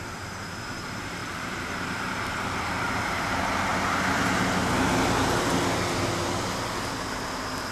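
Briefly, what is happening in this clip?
A van driving past on the road.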